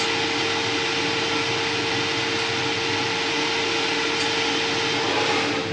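Philips airfryer running steadily, its fan blowing with a constant hum as it heats up to 180 degrees, with a single knock near the end.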